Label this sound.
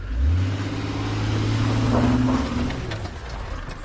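SUV engine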